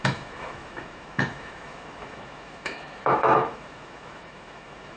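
Wooden rolling pin knocking lightly on the countertop while pie dough is rolled out, a few separate knocks, then a louder double clunk about three seconds in as the pin is put down on the counter.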